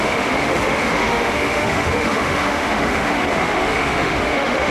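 Steady din of a large exhibition hall full of people and running RC model vehicles, with a faint high steady whine throughout.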